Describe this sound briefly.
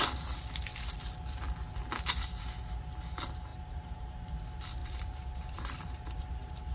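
Light scattered clicks and rustles of a tangled silver-tone two-strand chain necklace with small hammered metal discs, handled by fingers as it is being untangled. Under them runs a faint steady hum.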